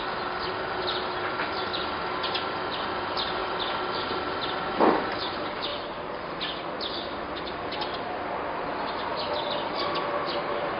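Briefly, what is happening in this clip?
Small birds chirping again and again.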